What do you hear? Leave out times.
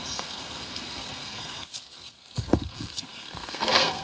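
Rustling and scraping with a few short knocks as a heavy Husqvarna Norden 901 adventure motorcycle lying on its side among rocks is heaved upright by hand.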